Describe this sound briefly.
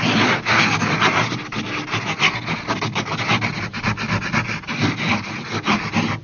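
Pencil drawing on paper: faint, continuous scratching of graphite across the paper in uneven strokes.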